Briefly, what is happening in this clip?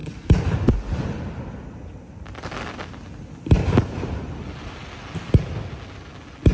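Aerial firework shells bursting overhead.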